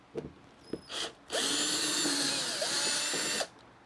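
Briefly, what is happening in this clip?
Craftsman cordless drill backing screws out of aluminum edge trim.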